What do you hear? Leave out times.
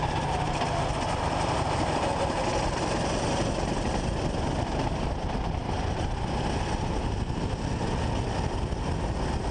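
Racing kart engine running hard, its pitch falling and rising several times as the revs drop into corners and climb again on the straights, under heavy low rumble from wind buffeting the camera housing.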